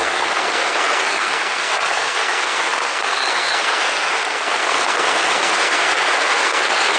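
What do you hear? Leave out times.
Campfire of hardwood firewood catching and burning up.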